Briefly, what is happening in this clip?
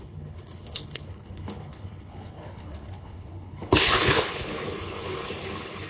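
Rice frying and being stirred in hot oil in an aluminium pressure cooker.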